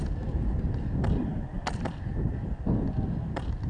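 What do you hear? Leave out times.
Airsoft rifles firing.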